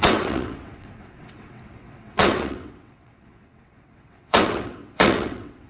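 .380 pistol fired five times, slowly and unevenly, a second or two between shots. Each shot ends in a short ringing echo off the indoor range lane.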